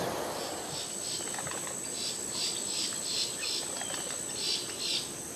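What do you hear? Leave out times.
Insects calling in the woods.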